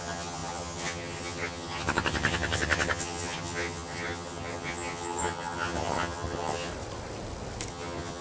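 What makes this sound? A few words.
dog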